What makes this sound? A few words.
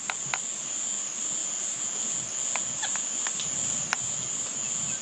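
insects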